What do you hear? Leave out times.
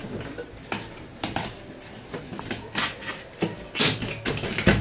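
Small plastic clicks and taps of a flat ribbon cable being seated in its connector and circuit boards being handled inside an opened LCD TV.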